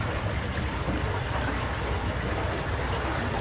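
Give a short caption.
Steady rushing of water in a canal lock chamber, as water runs through the lock's sluices.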